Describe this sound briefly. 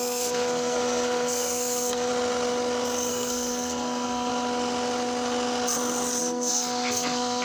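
Bench-top combination belt and disc sander running with a steady motor hum.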